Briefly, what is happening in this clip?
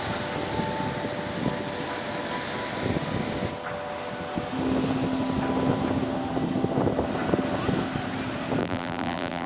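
Sea surf breaking and washing up the sand, with wind buffeting the phone's microphone.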